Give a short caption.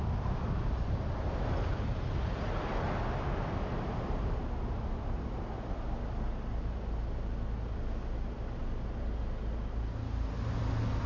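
Road traffic heard from a moving car: a steady low rumble of tyres and engines, with other vehicles swelling and fading as they pass.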